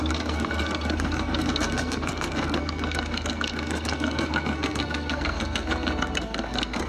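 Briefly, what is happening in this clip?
Electric anchor windlass hauling in chain: the motor hums while the chain links click over the gypsy in a fast, even rhythm.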